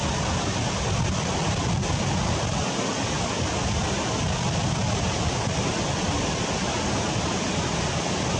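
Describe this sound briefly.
Fast-flowing stream rushing and splashing over boulders: a loud, steady rush of white water.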